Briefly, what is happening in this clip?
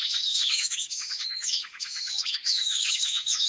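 A busy chorus of many small songbirds: overlapping chirps, fast trills and repeated down-slurred calls, an Indonesian bird-lure (pikat) recording made to draw small birds in.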